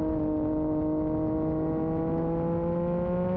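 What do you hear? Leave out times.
Sport motorcycle engine at track speed, heard from a camera mounted on the bike, over steady wind rush.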